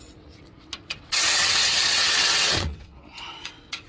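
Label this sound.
impact wrench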